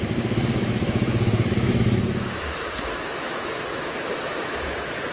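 A motor vehicle engine running nearby, growing louder and then cutting off about two seconds in, followed by the steady rush of flowing river water.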